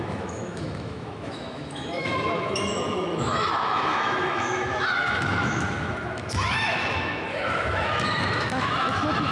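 Basketball being dribbled on a hardwood court, with a run of high-pitched sneaker squeaks from the players' shoes starting about one and a half seconds in, in a large sports hall.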